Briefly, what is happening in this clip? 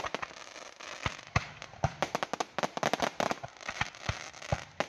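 Fireworks display: aerial shells going off in rapid volleys of sharp bangs and crackle.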